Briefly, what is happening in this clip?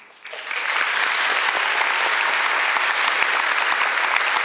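A choir's last sung chord fades out faintly.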